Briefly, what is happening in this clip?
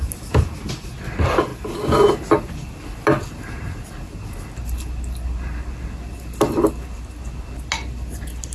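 A wooden spoon scooping stir-fried goya champuru and piling it onto a bowl of rice: soft clicks, taps and scrapes of the spoon on the plate and bowl and the moist food shifting.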